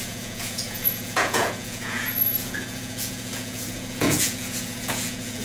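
Metal kitchen utensils clinking and knocking as rotis are turned with tongs on a gas stove, a few separate knocks with the loudest about four seconds in, over a steady low hum.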